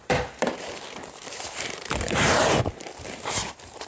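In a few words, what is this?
rustling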